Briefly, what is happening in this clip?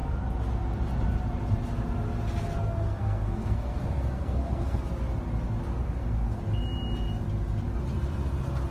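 Scania N230UD OmniCity double-decker bus under way, heard from a seat inside: a steady engine drone with road noise.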